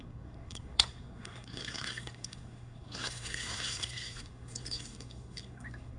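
Lemons being juiced by hand, with juice dripping and squirting in two short spells, and one sharp click about half a second in.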